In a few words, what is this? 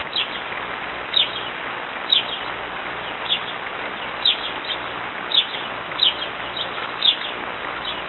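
blue tit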